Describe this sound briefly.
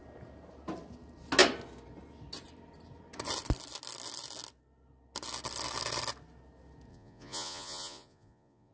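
MIG welder laying a row of short stitch welds on a floor pan.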